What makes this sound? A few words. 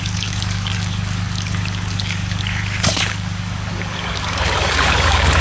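hose water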